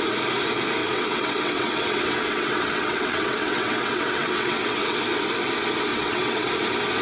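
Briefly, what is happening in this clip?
Hose-fed brass hand torch burning with a steady flame: an even, unbroken rushing hiss of burning gas.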